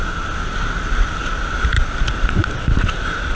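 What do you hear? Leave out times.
Speedboat engine running at low speed, a steady hum with a thin whine over a low rumble, with water and wind noise on the microphone.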